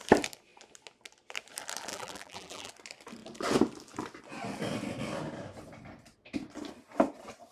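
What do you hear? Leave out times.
Clear plastic bag around a jersey crinkling and rustling as it is handled and lifted away. Sharp knocks come between the rustling.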